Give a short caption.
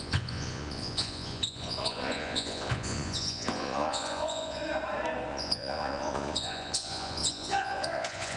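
Basketball game sounds in a gymnasium: a ball bouncing on the hardwood floor in repeated sharp knocks, with players' voices calling out, all echoing in the large hall.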